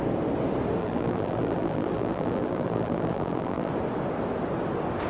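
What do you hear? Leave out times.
Ocean surf breaking and washing onto the beach: a steady rush of water that swells and eases slowly.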